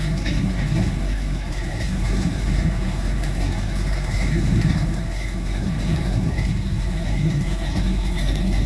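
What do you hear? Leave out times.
Chevrolet Nova Yenko tribute's V8 engine idling steadily through its exhaust, heard close up from beneath the car.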